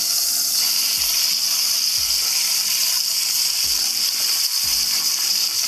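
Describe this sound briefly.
Cornish game hen searing in hot ghee in an enamelled cast-iron Dutch oven, a steady sizzle throughout. A few soft low knocks come now and then as metal tongs turn the hen in the pot.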